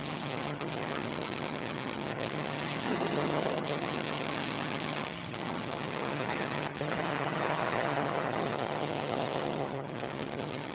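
Shellfire on an old newsreel soundtrack: a continuous rumble of explosions, with two heavier blasts swelling up about three and seven seconds in.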